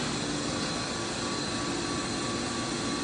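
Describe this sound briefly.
Steady hum and hiss of running surface-mount PCB assembly machinery.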